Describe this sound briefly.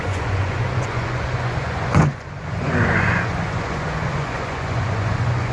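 Two sharp knocks.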